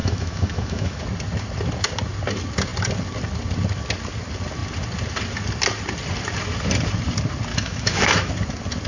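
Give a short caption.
Paper stamp album burning in open flames.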